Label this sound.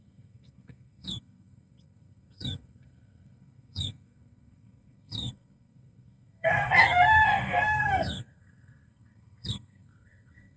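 rooster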